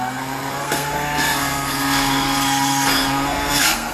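Electric vertical juicer running steadily while a green apple is pressed down its feed chute with the pusher and ground up. There is a short click about a second in and a louder burst near the end.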